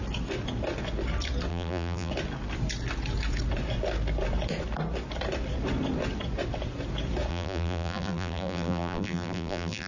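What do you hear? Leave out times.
Close-miked chewing and crunching of peanuts in a thick sauce: a dense run of crisp crackles with wet mouth sounds. An orange plastic spoon scoops from the plate between bites.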